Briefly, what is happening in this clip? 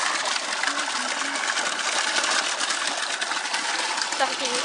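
Water from a hose gushing steadily into a plastic water tub, a constant even rush.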